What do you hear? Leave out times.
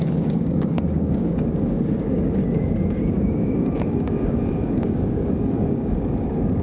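Airbus A320 cabin noise heard from a seat over the wing.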